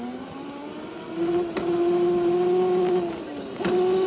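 Electric motor of a kids' mini moped-style scooter whining steadily while riding, its pitch stepping up about a second in as it gathers speed, dropping briefly near the end and then climbing back.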